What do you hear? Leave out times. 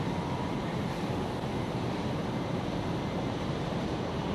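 Three-motor, 8-colour rotogravure printing press running: a steady mechanical rumble and hiss with a faint whine.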